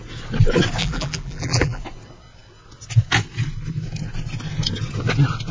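Hands fitting wires into a plastic radio-controlled car chassis: scattered light clicks and taps of plastic and wire, about five, the sharpest a little past the middle, over a low steady hum.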